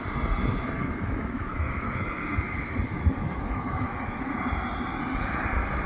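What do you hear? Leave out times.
Steady jet whine and rush from a parked Boeing C-17A Globemaster III running on the ground, with a gusty low rumble underneath.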